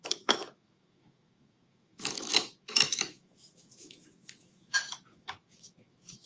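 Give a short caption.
Art supplies being handled: two light clicks.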